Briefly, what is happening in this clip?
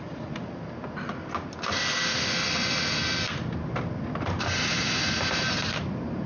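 Scattered light clicks and taps as the laptop's plastic case is handled.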